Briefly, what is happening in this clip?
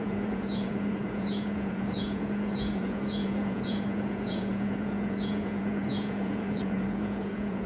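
A steady low hum runs throughout, with a bird chirping in the background in short, falling chirps.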